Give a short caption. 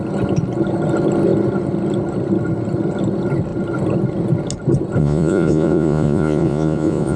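Electric bike's hub motor whining with a steady tone of several pitches, dipping and recovering in pitch a couple of times.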